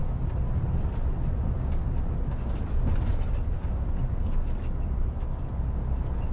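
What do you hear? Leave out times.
MAN TGX semi truck on the move: a steady low diesel drone with road noise.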